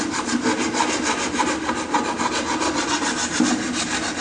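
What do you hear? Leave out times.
A rough file rasping back and forth in steady repeated strokes along the edge of a cardboard helmet coated with body filler, taking off its high spots.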